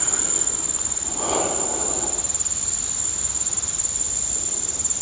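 Steady high-pitched insect chorus: a continuous, unbroken trill of crickets or similar insects.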